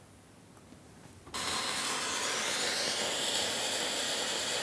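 Playback of a phonograph cylinder transfer with its two channels out of phase: after a brief quiet, a loud, steady hiss of surface noise starts suddenly about one and a half seconds in. The recorded voice is cancelled to almost inaudible, leaving mostly noise.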